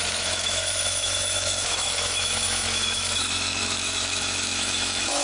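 Cordless impact driver running continuously for about six seconds, hammering a long SIP panel screw with a plate washer into the panel's OSB skin, its tone shifting slightly near the end. The screw won't drive home: this impact driver lacks the power for it.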